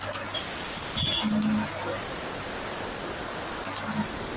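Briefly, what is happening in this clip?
Computer mouse clicking.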